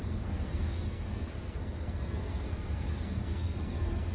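City bus driving, heard from inside the driver's cab: a steady low rumble of engine and road noise.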